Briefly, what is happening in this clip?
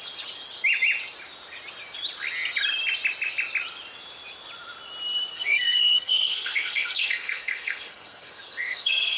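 Songbirds singing: phrase after phrase of chirps, rapid trills and thin whistles, with short pauses between.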